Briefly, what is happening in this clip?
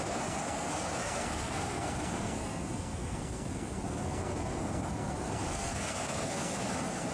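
Sea surf breaking on a pebble beach.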